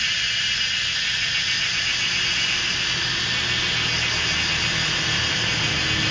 National Chi Nan University, 桃米里 - Traffic and Cicadas Sound
Cicadas cry, Bird sounds, Traffic Sound
Zoom H2n MS+XY
Puli Township, Nantou County, Taiwan, 16 May 2016, ~17:00